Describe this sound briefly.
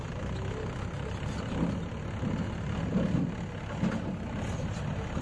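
Mahindra 575 DI tractor's four-cylinder diesel engine running.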